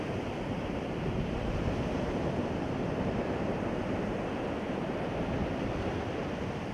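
Sea surf breaking on a sandy beach: a steady rushing wash of waves that eases off near the end.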